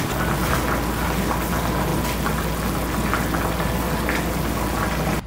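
Food cooking on a tabletop gas stove: a steady crackling, bubbling sound with a low hum beneath it, cutting off abruptly just before the end.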